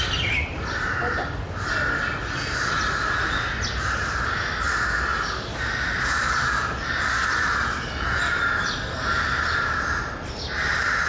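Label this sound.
crow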